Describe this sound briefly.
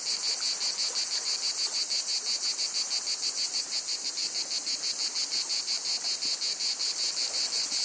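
Dense chorus of periodical cicadas: a loud, steady, high-pitched buzz with a fast, even pulsing.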